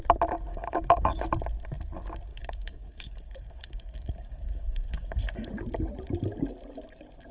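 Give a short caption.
Underwater sound heard through a camera's waterproof housing: a steady low rumble of water moving past the camera.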